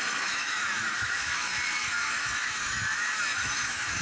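Makita electric circular saw running and cutting into a dry eucalyptus stump at ground level, its whine wavering in pitch as the blade bogs down in the wood and recovers.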